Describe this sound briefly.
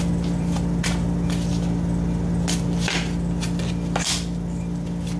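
A tarot deck being shuffled and handled, with many scattered sharp clicks and taps as cards snap together and are set down on the table. A steady low hum runs underneath.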